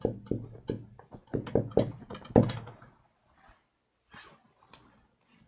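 Dry-erase marker writing on a whiteboard: a quick, uneven run of short taps and scratches of the felt tip against the board, stopping about three seconds in, followed by a couple of faint ticks.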